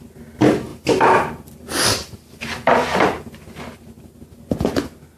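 Plywood boards and ratchet-strap hardware being handled: about half a dozen separate short knocks, scrapes and clatters with pauses between.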